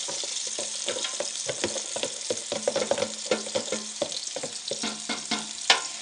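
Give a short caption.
Chopped onion sizzling as it is tipped into hot oil in a large metal stockpot.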